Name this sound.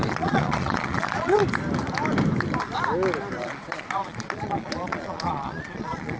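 shouting voices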